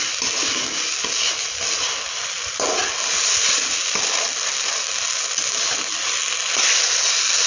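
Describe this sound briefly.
Potato, aubergine and tomato bharta sizzling in oil in a metal pan as it is stirred and pressed with a flat spatula, with a few sharp clicks of the spatula against the pan.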